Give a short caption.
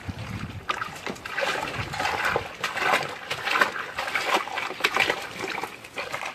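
Capuchin monkeys splashing and sloshing about in a tub of soapy water.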